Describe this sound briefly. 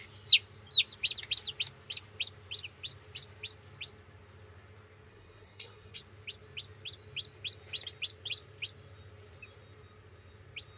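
Newly hatched chicken chicks peeping.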